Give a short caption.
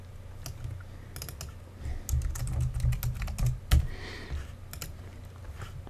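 Computer keyboard typing.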